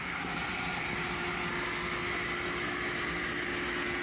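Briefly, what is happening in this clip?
Steady mechanical drone with a single held hum running under it, rising slightly in level.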